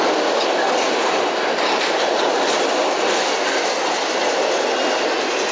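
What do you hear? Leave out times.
Loaded autorack freight cars rolling past, a steady noise of steel wheels on the rails throughout.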